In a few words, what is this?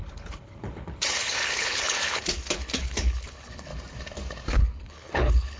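frying pan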